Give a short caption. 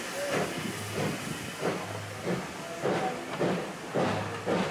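LNER Q6 0-8-0 steam locomotive starting a train: steam hissing.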